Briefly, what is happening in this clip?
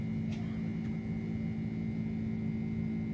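Boeing 767-300ER's GE CF6 turbofan engines at climb thrust, heard from a cabin window seat: a loud, steady deep drone with a faint high whine over it.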